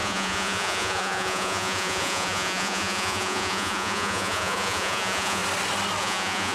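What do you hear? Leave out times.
A pack of Ministox racing cars, Mini-based stock cars, running hard around the oval together. Their engines make one steady, loud mix of engine noise.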